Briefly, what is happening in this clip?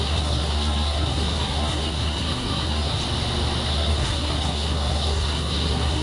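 Steady outdoor background: a constant low rumble under an even hiss with a steady high hum, and short, faint high chirps scattered throughout.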